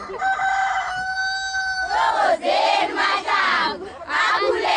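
Women in a celebrating crowd ululating and shouting. A high note is held for about two seconds, then comes a run of shrill, repeated cries.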